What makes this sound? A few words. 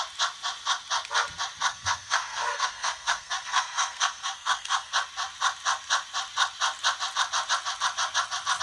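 model train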